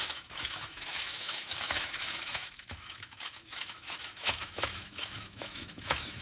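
Aluminium foil crinkling and rustling on a baking tray, with scrapes and light clicks of a knife as a freshly baked pizza is cut and handled.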